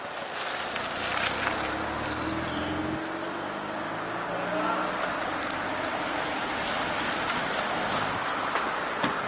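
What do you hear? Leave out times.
Motor vehicles of a cycle-race convoy passing on a road.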